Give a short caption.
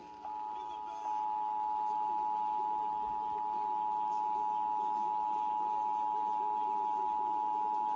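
Emergency Alert System two-tone attention signal, 853 and 960 Hz sounding together, from portable radio speakers.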